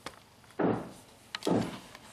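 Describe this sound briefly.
A few light clicks.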